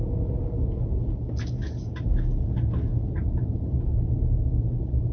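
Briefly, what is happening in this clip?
Car cabin noise while driving slowly: a steady low rumble of engine and tyres.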